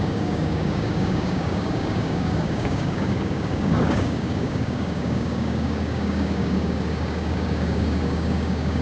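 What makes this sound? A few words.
bus engine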